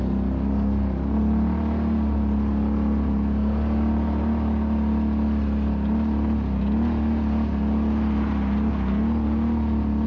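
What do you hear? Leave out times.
Can-Am ATV engine running steadily at a fairly constant speed, heard close up, its pitch stepping up and down only slightly a few times.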